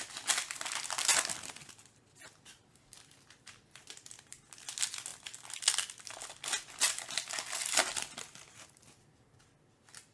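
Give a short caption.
Foil trading-card pack wrappers crinkling and tearing as packs are ripped open, in repeated bursts of crackling with short lulls between.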